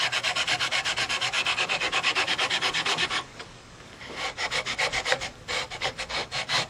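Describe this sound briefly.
Fine side of a flat Norton oil stone, wet with kerosene, rubbed back and forth over the gasket face of a planer's gearbox casting to hone off varnish. The strokes are short and quick, with a few brief pauses.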